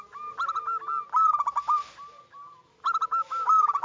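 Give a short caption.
Zebra dove (perkutut) cooing.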